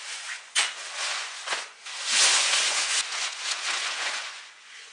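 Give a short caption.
A puffy sleeping bag's fabric rustling as it is handled, pulled out, shaken and spread over a drying rack.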